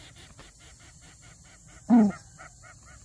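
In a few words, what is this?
animal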